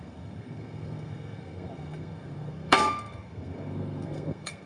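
Hammer blows on a small metal piece held in pliers against sheet metal: three strikes. The loudest comes about two and a half seconds in and rings briefly.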